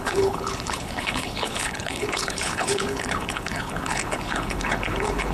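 A pit bull–German shepherd mix dog chewing a raw chicken drumstick: irregular wet crunches and clicks of teeth on meat and bone, the loudest about two seconds in.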